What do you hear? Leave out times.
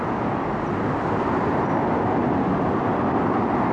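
A train running through the station.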